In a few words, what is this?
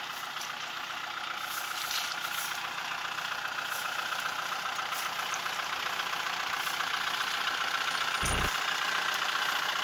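tractor engine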